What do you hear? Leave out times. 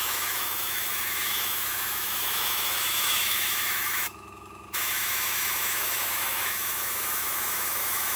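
Fengda starter airbrush spraying paint onto a miniature aircraft.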